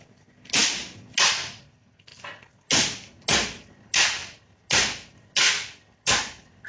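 Metal baking tray of piped macaron shells banged down onto a counter, eight sharp bangs with a short ring: two, a pause, then six in a steady rhythm about 0.7 s apart. The tapping knocks air bubbles out of the macaron batter before the shells rest and bake.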